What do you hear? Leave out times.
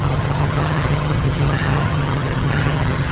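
Steady, loud rush and rumble of wind and riding noise on the microphone of a camera carried on a mountain bike ride.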